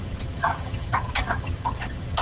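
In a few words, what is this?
computer keyboard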